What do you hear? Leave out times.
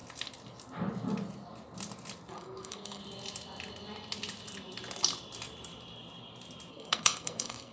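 Hands kneading and squeezing a wet cornstarch slime, giving a run of small sticky crackles and squelches.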